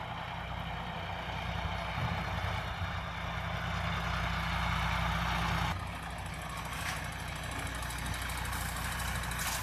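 Diesel engine of a MAN hook-lift lorry running at low speed as it drives slowly up a gravel lane, a steady low engine note with a hiss over it that lessens about five and a half seconds in.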